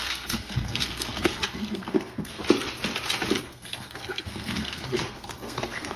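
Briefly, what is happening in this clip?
A dog eating from a plastic slow-feeder bowl on a tile floor: irregular clicking and rattling of food against the bowl's plastic ridges, with chewing and snuffling as the bowl is nosed around.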